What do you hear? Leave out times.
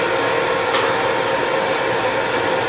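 Steady drone of a blower in a metal shop.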